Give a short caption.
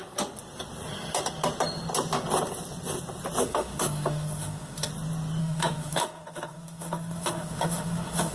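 Ratchet wrench clicking in quick, uneven runs as bolts on a washing machine's steel mechanism mounting plate are turned.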